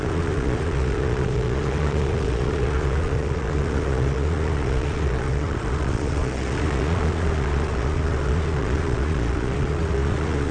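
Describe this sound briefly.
Motorcycle engine running at a steady cruising pitch, with a constant rush of noise over it.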